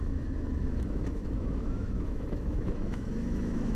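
Motorcycle engine running under heavy wind rumble on the microphone as the bike slows and shifts down from third to second gear, its note rising in the second half.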